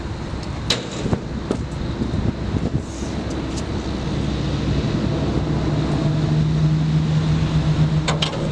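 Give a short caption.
Stunt scooter wheels rolling over a concrete skatepark, with sharp clacks and bangs from the scooters landing and hitting the ramps and ledges.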